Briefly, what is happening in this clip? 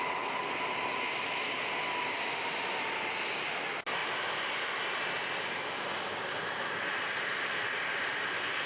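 Airliner jet engines running loud and steady.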